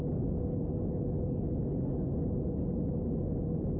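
Airbus A321-231 cabin noise in flight: the IAE V2500 engines and the airflow over the fuselage make a steady, loud low drone with a faint held hum in it.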